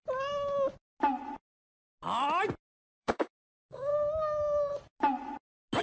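A cat meowing six times in quick succession: two long, level meows, one rising meow in the middle and three short ones between, each cut off into dead silence.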